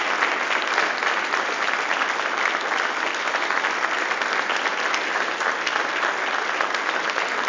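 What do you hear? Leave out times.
A large audience applauding steadily in a standing ovation, a dense continuous clapping that holds at the same level throughout.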